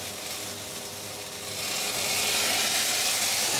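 Hot water poured from a kettle into a pan in the bottom of a 230 °C oven, hissing as it flashes to steam. The hiss swells in the second half.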